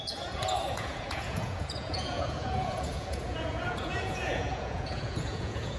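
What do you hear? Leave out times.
Basketball gym ambience: balls bouncing on the hardwood floor and voices echoing around a large hall.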